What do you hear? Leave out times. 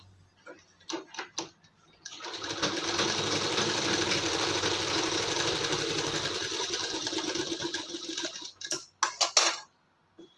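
A sewing machine stitching a seam through layered blouse fabric and lining, joining the waistband piece.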